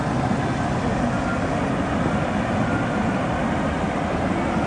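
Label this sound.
waterfall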